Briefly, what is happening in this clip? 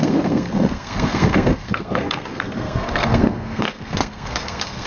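Skateboard wheels rolling over rough asphalt.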